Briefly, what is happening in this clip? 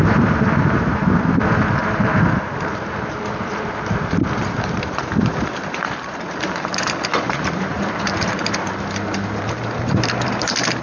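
Bicycle ride through city streets, heard from a phone held by the rider.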